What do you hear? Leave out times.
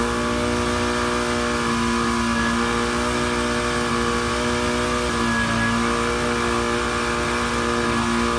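Portable fire pump engine on the back of a small fire truck running steadily at high speed while feeding a hose.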